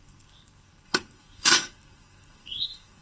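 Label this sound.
hand tool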